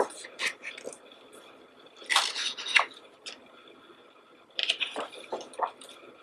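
Paper pages of a thick hardcover photo book being turned by hand: faint, short paper rustles and swishes in several separate bunches.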